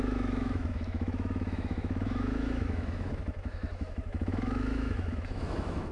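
Honda CRF300 Rally's single-cylinder engine running as the motorcycle rides slowly along a muddy dirt track, its note rising and falling with the throttle. There is some clatter around the middle.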